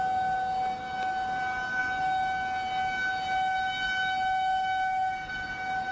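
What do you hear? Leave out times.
Outdoor tornado warning siren sounding a steady, unbroken tone, warning of a tornado.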